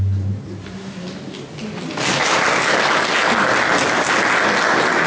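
Audience applause that breaks out about two seconds in and carries on, just after the folk band's last low bowed string note stops about half a second in.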